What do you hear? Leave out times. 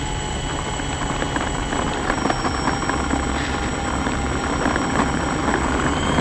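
Brushless electric motor and propeller of a HobbyKing TL2000 RC model plane running, heard from an onboard camera.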